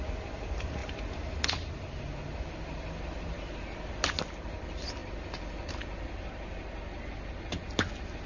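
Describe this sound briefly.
A car's low engine rumble as its tyre rolls slowly over rubber gloves filled with water beads.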